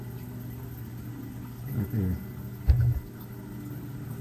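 Steady low hum of indoor room ambience, with faint, indistinct voices about two seconds in and a single short thump just before three seconds.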